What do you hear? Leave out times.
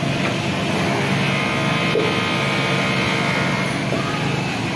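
A motor running steadily, a hum made of many even tones.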